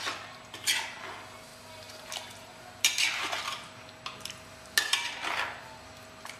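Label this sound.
ladle stirring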